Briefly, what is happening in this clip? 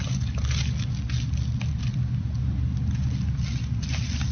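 Plastic bubble wrap crinkling and rustling in scattered bursts as small hands pick at its tape and pull at the wrap, over a steady low background hum.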